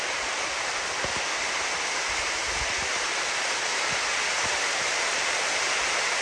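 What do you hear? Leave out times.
Rainwater runoff rushing down a flooded arroyo in a steady rush.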